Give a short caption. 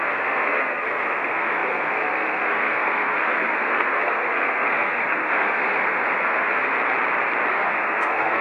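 CB radio receiver on single sideband with no station coming through: a steady, even hiss of static filling the radio's narrow voice band. The distant station's reply has faded out.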